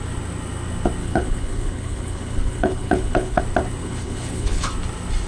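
Light knocks from a hand handling a car subwoofer: two taps about a second in, then five quick ones at about four a second, over low handling rumble.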